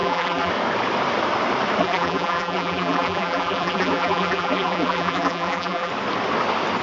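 Fast-running mountain creek flowing over rocks: a steady, unbroken rush of water.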